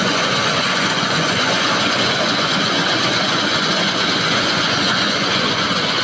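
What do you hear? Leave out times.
Combine harvester's diesel engine running steadily with its machinery turning, as the harvester moves through a muddy field.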